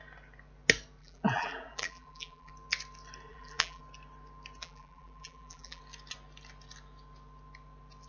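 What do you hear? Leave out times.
Plastic clicks, taps and rustling as batteries are fitted into a wireless weather station's outdoor sensor and its battery compartment is handled, with a few sharp clicks standing out.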